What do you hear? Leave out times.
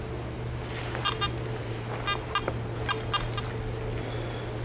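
Garrett AT Gold metal detector giving short bursts of rapid beeps as a handful of dug soil holding the target is passed over its search coil.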